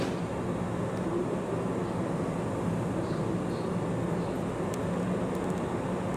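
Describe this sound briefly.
Hankyu Kyoto Line electric commuter train at the station platform, a steady rumble and hum that holds evenly throughout.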